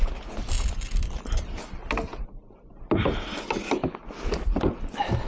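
Irregular knocks and clatter on a kayak, with a louder rush of noise about three seconds in.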